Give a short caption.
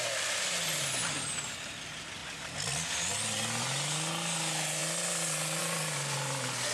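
UAZ off-roader's BMW 2.4 turbodiesel engine under heavy load on a steep climb, its revs rising, holding and dropping away again several times.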